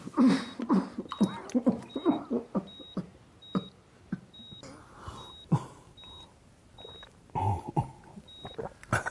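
A seriously ill man in a hospital bed coughing, several harsh coughs in quick succession in the first few seconds, then only quieter scattered sounds.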